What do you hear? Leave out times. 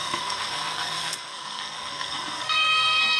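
HO-scale model of a Plasser & Theurer track tamping machine (Viessmann) running along the track, its small electric motor and gears whirring steadily.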